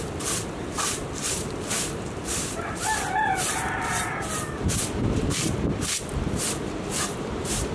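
Straw broom sweeping ash off a baked salt crust in quick strokes, about two a second. A rooster crows briefly, about three seconds in.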